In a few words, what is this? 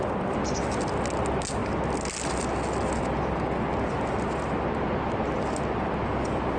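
twigs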